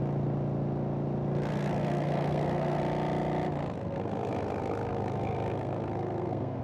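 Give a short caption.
Harley-Davidson Road Glide Special's Milwaukee-Eight V-twin running on the road.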